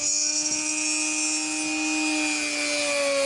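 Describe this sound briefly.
A Dremel 3000 rotary tool drills into the edge of a plywood board.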